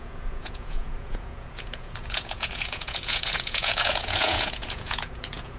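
Baseball card pack's wrapper torn open and crinkled, a rustle of about two seconds starting around two and a half seconds in, with a few light clicks of cards being handled before it.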